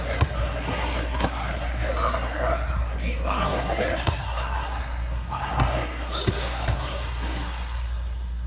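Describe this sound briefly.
Volleyball being hit in a rally.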